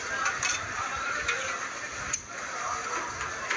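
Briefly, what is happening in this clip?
Mutton karahi sizzling in blackened karahi woks, with a few sharp clicks of a metal utensil against the pan.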